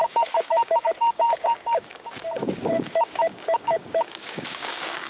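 Metal detector giving rapid short beeps over a freshly dug hole, switching between a higher and a lower tone: a metal target still lies in the loosened soil. There is a brief pause in the beeps and a short scuffing noise about halfway through.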